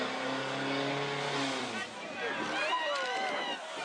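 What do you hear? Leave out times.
A portable fire pump's engine running flat out at a steady, droning pitch while it drives water through the attack hoses.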